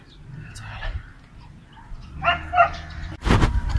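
Two short animal calls about half a second apart, like a small dog's barks, then a sudden loud rustle near the end.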